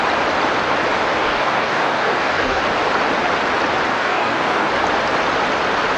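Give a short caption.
Mountain creek flowing over rocks: a steady, even rush of water.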